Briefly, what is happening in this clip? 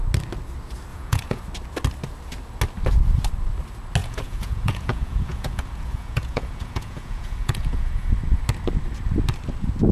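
Football being juggled.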